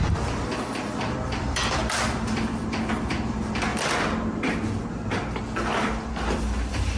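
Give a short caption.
Upright vacuum cleaner running with a steady low hum as it is pushed over a hard floor, broken by a scatter of sharp knocks and clacks.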